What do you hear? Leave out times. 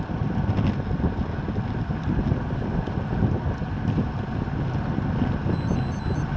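Steady wind rushing over a bike-mounted action camera's microphone at about 26 mph on a road bike, mixed with tyre and road noise.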